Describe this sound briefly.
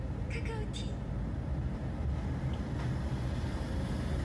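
Street traffic noise with a voice humming or singing faintly.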